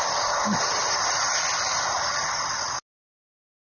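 Steady outdoor background hiss with one brief low sound under a second in; it cuts off abruptly to dead silence about three seconds in.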